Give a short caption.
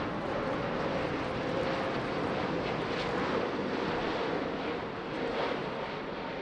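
Jet airliner engines passing close by: a loud, steady rush of engine noise with faint whining tones that slowly drop in pitch.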